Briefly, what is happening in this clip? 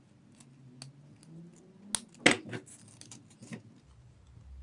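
Scissors snipping through a thin metal chain, with small metallic clicks and clinks of the chain links; a few scattered sharp clicks.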